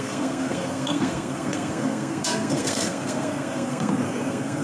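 Clinks and knocks of a glass being handled at an espresso machine, over a steady low hum, with two short hissing bursts about halfway through.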